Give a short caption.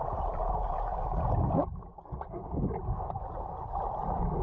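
Muffled underwater sound picked up by a camera in a waterproof housing: a steady rush of water with irregular low thuds as a spearfisher swims.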